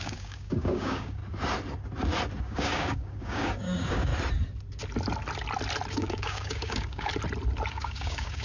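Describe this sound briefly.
Hand-cleaning a car's carpeted floor.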